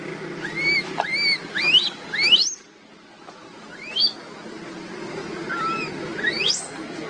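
Baby long-tailed macaque giving high, arching squeals and rising cries, about seven in quick succession with a short break near the middle: the distress calls of an infant taken from its mother.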